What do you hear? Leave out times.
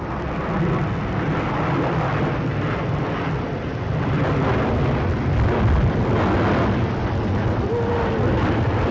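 Twin-engine jet airliner passing low overhead.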